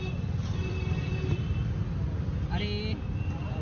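City street traffic noise heard from an open e-rickshaw at the roadside: a steady low rumble of passing vehicles, with a couple of held high tones in the first half.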